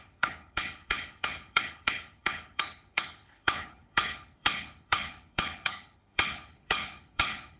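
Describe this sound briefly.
Hand hammer forging a red-hot blank of coil-spring steel into a scissor blade on an anvil.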